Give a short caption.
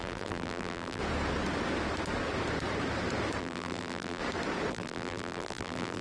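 Steady rush of a river flowing over stones, with scattered small clicks.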